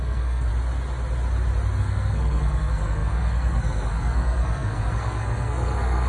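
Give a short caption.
KiHa 141-700 series diesel railcar creeping into a station. Its engine's low rumble grows steadily louder as the cars draw up alongside.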